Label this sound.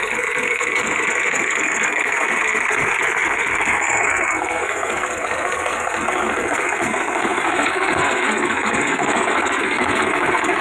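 tractor engine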